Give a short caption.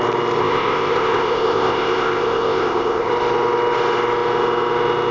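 Beauty shear blade held against the spinning polishing pad of a shear-sharpening machine.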